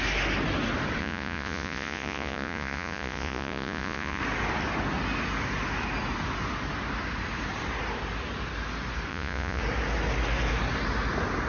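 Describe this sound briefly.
City street traffic: vehicles passing one after another over a steady low traffic rumble.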